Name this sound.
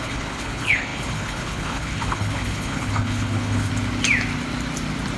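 rain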